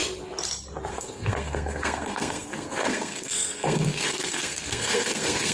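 Clear plastic bag crinkling around a pillow block bearing as it is picked up and turned in the hand. Several sharp knocks and clinks come from metal bearing housings and pulleys being moved about, the loudest about half a second, one second and three and a half seconds in.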